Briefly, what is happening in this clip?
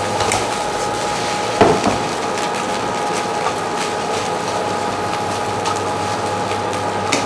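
Wooden chopsticks knocking and scraping against a nonstick wok while fried rice is stir-fried: scattered knocks.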